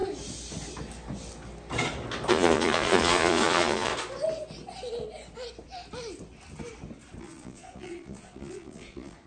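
Children's voices, with a loud burst of noise about one and a half seconds in that lasts about two seconds.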